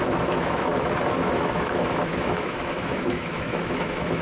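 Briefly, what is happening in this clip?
Steady rain during a thunderstorm, with scattered drop ticks.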